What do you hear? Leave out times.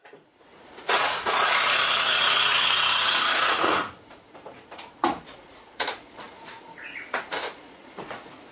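Hand carpentry on wooden framing: scattered knocks, taps and wood scraping as boards are handled and fitted.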